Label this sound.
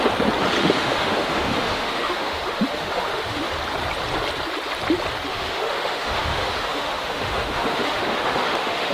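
river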